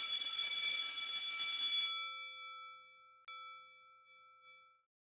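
A bell rings loudly for about two seconds, then dies away. A single softer strike comes about three and a half seconds in and rings out before the sound cuts off.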